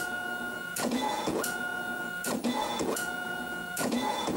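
Apple ImageWriter II dot matrix printer printing: the print head buzzes at a steady pitch across each pass, with a sharp clack between passes, about once a second.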